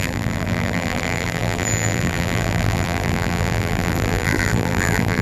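Steady outdoor background noise with a continuous low engine-like hum, as of nearby vehicles, and a short call near the end.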